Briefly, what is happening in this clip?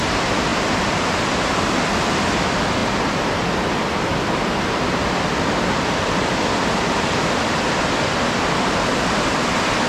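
Rushing river water: a steady, even rush of moving water that does not let up.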